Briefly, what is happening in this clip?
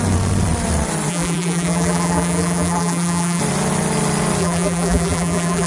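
Hubsan H109S quadcopter's motors and propellers buzzing steadily in flight, as picked up by its onboard camera.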